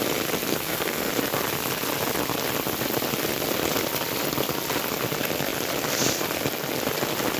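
Heavy rain pouring steadily onto a stone-paved street, a dense, even patter of drops with no letup.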